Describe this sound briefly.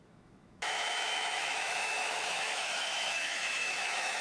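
Drybar Double Shot Oval blow-dryer brush running with a steady whir of its fan and blown air as it is drawn through a section of hair.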